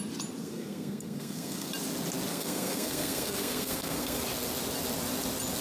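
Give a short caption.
Honeybees buzzing steadily around their nest in an old tree, with scattered light clicks and taps over the top.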